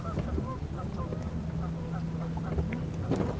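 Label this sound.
waterfowl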